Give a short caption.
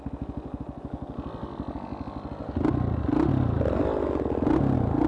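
Trail motorcycle engine running steadily at low revs with an even, rapid beat.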